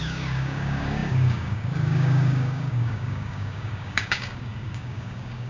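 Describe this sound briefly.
AEG SB 500 RE 500-watt impact drill finishing a hole in a metal block.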